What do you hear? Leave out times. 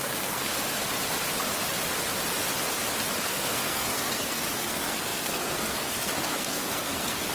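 Whitewater rapids of the Cossatot River rushing over rock ledges: a steady, unbroken rush of water.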